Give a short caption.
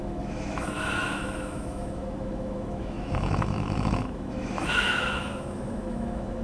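A sleeping woman snoring through an open mouth.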